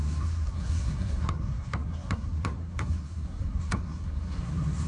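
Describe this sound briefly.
Cleaver chopping roast goose on a thick wooden chopping block: sharp knocks, sometimes single, sometimes in quick runs.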